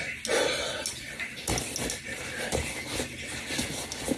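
Heavy breathing from a man doing push-ups, hard breaths in and out with the reps, and a few soft knocks.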